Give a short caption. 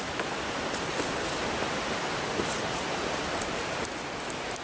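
Steady rush of flowing water, with faint light ticks of footsteps on dry ground scattered through it.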